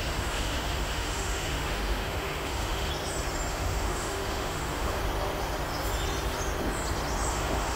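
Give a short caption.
Outdoor ambience: a steady low rumble with a faint continuous hum and scattered faint short chirps.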